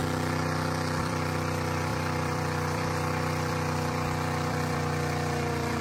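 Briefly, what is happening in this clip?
Mega truck's engine running steadily under load as its giant tractor tires spin and churn through deep mud, an even drone that hardly changes.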